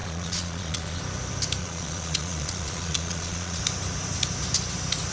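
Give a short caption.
Diesel-electric switching locomotives rolling slowly at low throttle: a steady low engine rumble, with scattered light clicks over it.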